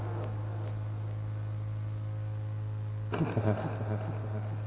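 Steady low electrical mains hum from the sound system, with faint evenly spaced overtones above it. A brief voice sound comes in about three seconds in.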